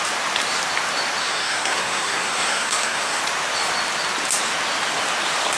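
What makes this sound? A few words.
campfire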